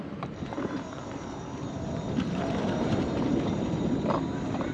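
Mobility scooter rolling along a concrete path, a steady rush of tyre and wind noise with a few sharp knocks as it rattles over bumps in the pavement.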